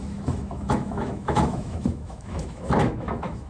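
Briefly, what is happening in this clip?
Yearling Percheron horses shifting about in a wooden stall while being handled: scattered knocks and thumps of hooves and bodies against the boards, with rustling.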